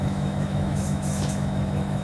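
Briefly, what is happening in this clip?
Cats eating dry kibble from stainless steel bowls: scattered small crunches and clicks over a steady low hum.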